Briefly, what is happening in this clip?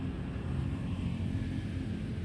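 Road traffic.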